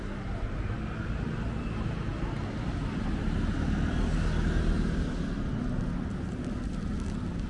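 Steady low rumble of road traffic on a city street, with vehicle engines running close by and swelling slightly about halfway through.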